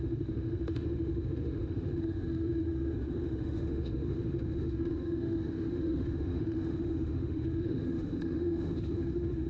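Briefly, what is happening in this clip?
Motorcycle engine running steadily close to the microphone while the bike stands still, with a constant, even pitch throughout.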